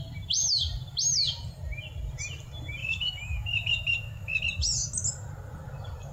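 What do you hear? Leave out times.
Small birds chirping and singing: scattered quick high notes.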